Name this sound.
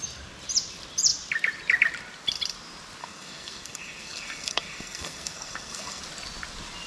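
bird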